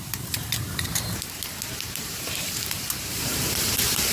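Light, irregular clicks and scrapes of a bamboo stick knocking the charred, burnt-straw scales off a straw-roasted snakehead fish (cá lóc nướng trui).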